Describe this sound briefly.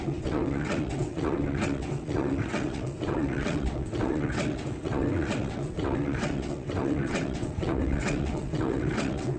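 Bolt former cold forging machine running: a rapid, even knocking of its strokes over a steady mechanical hum.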